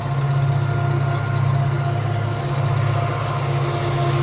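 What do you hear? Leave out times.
Two CC 205 diesel-electric locomotives in double traction hauling a long coal train, their engines droning steadily and growing louder as the train approaches.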